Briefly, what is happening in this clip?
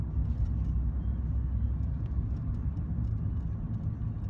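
Car running, heard from inside the cabin: a steady low rumble of engine and road noise with occasional faint clicks.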